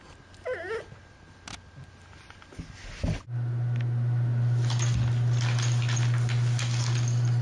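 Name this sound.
cat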